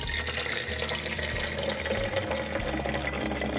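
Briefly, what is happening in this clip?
Water being poured into a stainless-steel gooseneck kettle.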